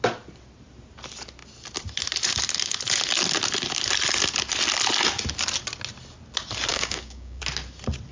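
Foil wrapper of a Panini Mosaic football card pack being torn open and crinkled by hand: a dense run of crackling from about two to five and a half seconds in, then lighter, scattered crinkles.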